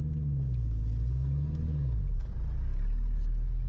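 Straight-piped Ford GT's supercharged V8, heard from inside the cabin, running loud at low speed. Its pitch rises and falls twice with light throttle over the first two seconds, then holds at a steady low drone.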